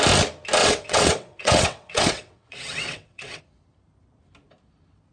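Cordless impact wrench hammering in repeated short trigger bursts on a scooter's front axle bolt, undoing it, then a longer, quieter run about two and a half seconds in. A few faint clicks near the end.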